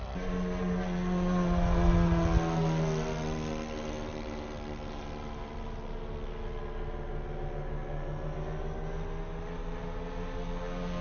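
Radio-controlled model Transall flying overhead, its twin propellers giving a steady drone. The pitch slides down as it moves off and rises again as it comes back around. Loudest about two seconds in.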